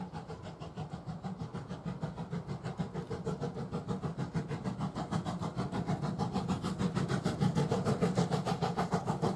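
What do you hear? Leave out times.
Steam locomotive hauling a passenger train under steam, its rapid chuffing exhaust beat growing steadily louder as it approaches.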